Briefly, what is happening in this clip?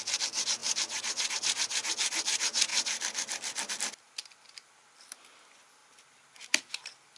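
Wood being worked by hand.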